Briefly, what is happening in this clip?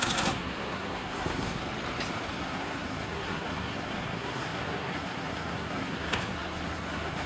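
Tractor engine running steadily, driving the hydraulics of a tractor-mounted OVM 3200 mini backhoe.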